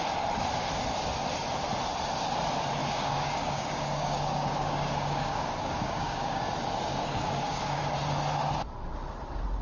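Car tyres hissing and splashing through water on a flooded road, with a steady wash of rain and wind noise. About eight and a half seconds in, the sound cuts abruptly to the low rumble of a vehicle driving on a wet road, heard from inside.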